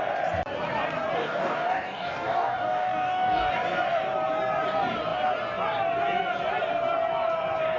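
Football crowd voices from the stand: supporters chant together, holding one long drawn-out note for most of the time, over general shouting and chatter.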